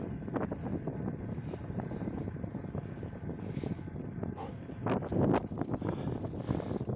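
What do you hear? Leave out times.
Wind rushing over the microphone of a camera carried on a moving bicycle, with a steady low rumble and frequent short knocks from riding over rough, patched asphalt.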